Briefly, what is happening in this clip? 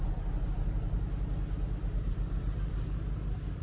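Steady drone of a passenger riverboat's engine heard from on board while under way, with water rushing along the hull.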